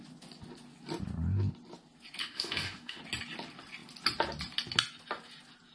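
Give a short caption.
Alloy bike rack and its metal support struts being handled and fitted together: many small metal clicks and taps.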